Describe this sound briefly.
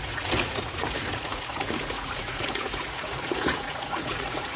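Small waterfall trickling down a rock face into a shallow pool: a steady light splashing of water.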